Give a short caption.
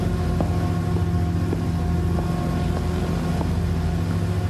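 Road bike rolling over cobblestones, a continuous rattling rumble carried through the handlebar-mounted camera.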